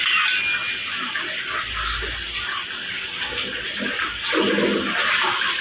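Water at a rolling boil in a wok, a steady bubbling hiss, with a few sharp clicks of a spatula scraping pounded cassava leaves off a plate into it.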